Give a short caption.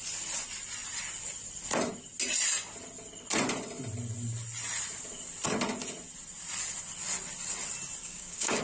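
Metal spatula clinking and scraping against a flat iron griddle (tawa) as parathas are lifted and turned, in irregular sharp knocks over a faint steady hiss.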